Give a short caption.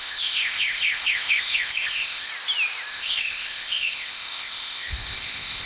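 Night chorus of crickets and other insects: a steady high-pitched trill with rapid pulsed chirps coming and going over it.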